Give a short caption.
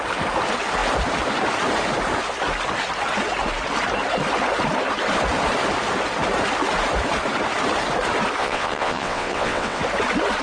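Water splashing and churning as two male American alligators fight.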